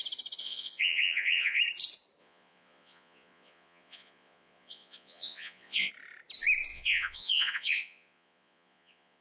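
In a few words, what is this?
songbird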